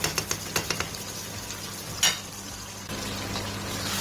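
Chicken karahi sizzling as it fries in a pan, with a wooden spoon knocking and scraping against the pan as it is stirred: several quick taps in the first second and one sharper knock about two seconds in.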